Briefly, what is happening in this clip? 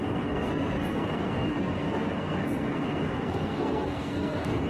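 New York City subway car running, heard from inside the car: a loud, steady rumble and rattle of the train in motion.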